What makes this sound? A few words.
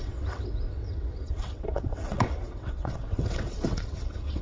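thrown screwdriver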